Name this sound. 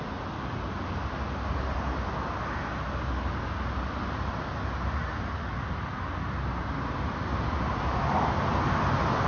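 steam locomotive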